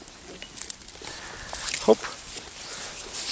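A small perch splashing at the surface as it is scooped into a landing net, with water running off the mesh as the net is lifted near the end.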